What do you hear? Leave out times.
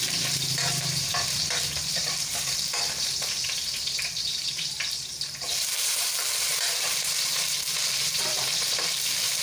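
Sliced onion, garlic and ginger frying in hot oil in a pan.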